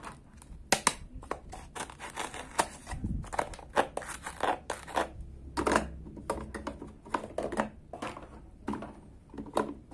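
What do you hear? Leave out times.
Plastic toy kitchen pieces clicking and knocking as they are handled and fitted together, a toy hand mixer and its clear plastic bowl among them.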